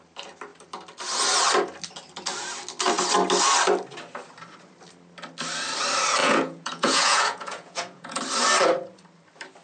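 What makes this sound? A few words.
power tool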